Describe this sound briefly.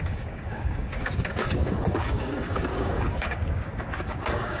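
Skateboard wheels rolling on the concrete of a skatepark bowl, a steady low rumble broken by many sharp clacks of the board hitting the concrete.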